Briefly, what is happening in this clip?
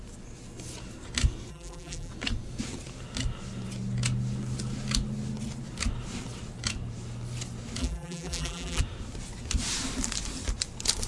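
Foil trading-card pack wrapper torn open and crinkled by hand.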